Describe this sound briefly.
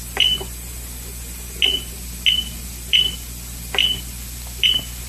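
Keypad of a Minnich Auto Vibe paving-vibrator monitor beeping as its arrow buttons are pressed: about fourteen short, high beeps at uneven spacing, each with a faint click, one per key press while stepping through letters on the on-screen keyboard.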